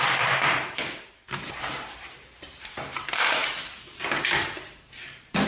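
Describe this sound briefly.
Hand-work sounds of veneering: a plastic glue spreader scraping faintly over the panel.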